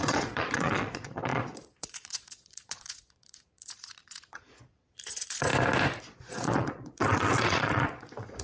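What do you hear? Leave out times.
Brass-cased .223 Remington rifle cartridges (Federal American Eagle 55-grain FMJ) clinking against one another and clattering on a wooden tabletop as they are tipped out and pushed around by hand. The clatter comes in four bouts.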